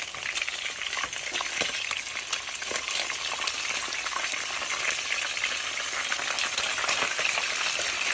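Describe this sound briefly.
Whitefish pieces deep-frying in hot oil in a pot.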